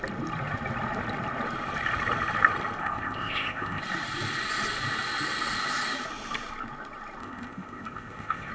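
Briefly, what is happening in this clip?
Scuba diver's breathing heard underwater.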